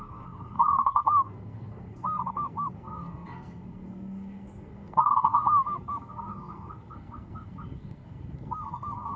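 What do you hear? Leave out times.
Young zebra dove (perkutut) cooing. It calls in repeated phrases of quick staccato notes, about a dozen bursts, some run together into longer phrases, over a low steady hum.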